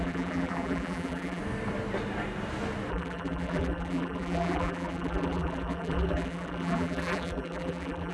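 Factory machinery running around an injection moulding machine and its Wittmann take-out robot: a steady hum with a low held tone, broken by a few short clicks and hisses.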